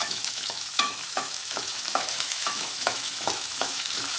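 Shallots, garlic, green chillies and curry leaves sizzling steadily in hot oil in a metal kadai while a spatula stirs them, scraping and tapping against the pan several times a second.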